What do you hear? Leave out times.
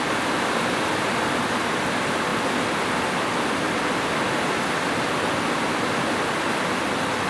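Heavy rain pouring onto corrugated metal roofs and trees, a dense, steady hiss with no single drops standing out.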